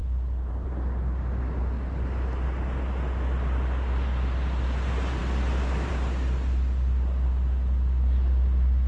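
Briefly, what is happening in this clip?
Atlantic Ocean surf breaking on a beach: three waves in turn, each a rush of noise that builds and fades, over a steady low rumble.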